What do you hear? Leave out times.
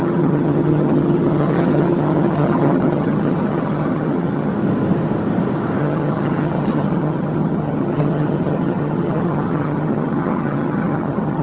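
Steady engine and road noise of a car being driven.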